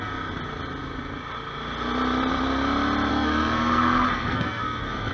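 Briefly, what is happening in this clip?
Yamaha Super Ténéré's 1200 cc parallel-twin engine through a Mivv aftermarket exhaust, heard from on the bike while riding. It makes about five throttle pulls whose note rises in pitch and louder, each cut off sharply as the throttle closes, with quieter running between them.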